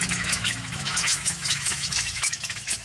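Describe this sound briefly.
An egg frying in hot oil in a steel wok, sizzling with a dense run of small crackling pops. A low steady hum runs underneath.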